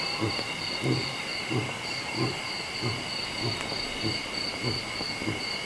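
Lion finishing a roaring bout with a long series of short, deep grunts, about one every half-second or so, slowly fading; a new roar begins right at the end. Insects chirr steadily and high throughout.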